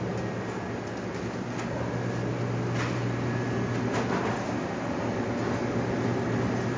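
Steady low electrical machine hum, like shop refrigeration, over a background haze of room noise, with two faint clicks about three and four seconds in.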